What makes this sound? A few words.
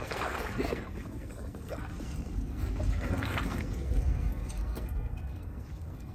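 water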